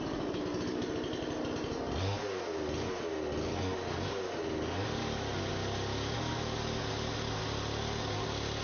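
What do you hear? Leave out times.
Petrol chainsaw running at high revs while cutting into fired brick. Its pitch sags under load several times and picks up again, with a gritty cutting hiss over the engine.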